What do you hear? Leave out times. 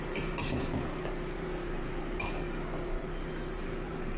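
Metal cutlery clinking against ceramic bowls at a meal: several sharp clinks with a brief ring, at irregular moments, over a steady low hum.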